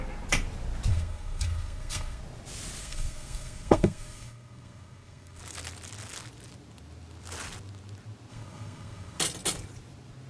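Scattered small clicks and knocks of kitchen objects being handled on a countertop, with a louder clunk about three and a half seconds in. Near the end comes a sharp double click as a pop-up toaster's lever is pushed down.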